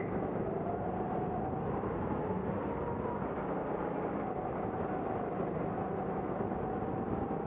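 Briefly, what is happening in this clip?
Go-kart engine running at speed on track, its pitch rising and falling as the throttle changes, under a heavy, steady rough noise.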